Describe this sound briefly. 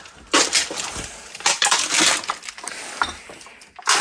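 Irregular knocks, crunches and clicks of footsteps and handling across a trash-strewn floor.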